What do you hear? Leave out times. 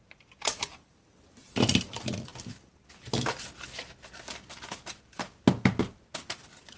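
Decorative-edge craft scissors cutting the edge of a paper cover: runs of short crisp snips and paper rustling, with brief pauses between cuts.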